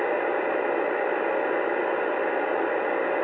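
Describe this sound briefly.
Uniden Bearcat 980 CB radio receiving steady static on AM channel 28, an open channel with no one transmitting. The hiss is even and unbroken throughout.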